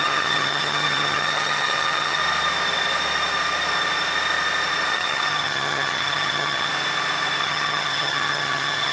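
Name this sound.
motorcycle engine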